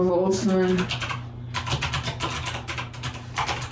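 Typing on a computer keyboard: a fast run of key clicks starting about a second in.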